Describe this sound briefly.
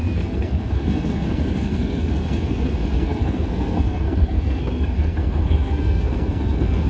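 Mixed freight train rolling past: a loud, steady rumble of steel wheels on the rails, with faint repeated clicks.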